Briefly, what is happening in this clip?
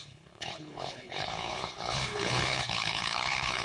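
Dirt bike engine revving on the track.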